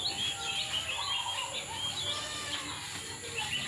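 Birds chirping: a run of short, high chirps, several a second, with a few lower calls among them.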